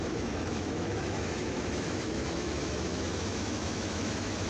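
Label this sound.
motorcycle racing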